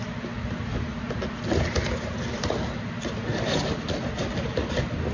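Rustling and scattered light clicks of a cardboard Happy Meal box being rummaged through and a small item pulled out of it.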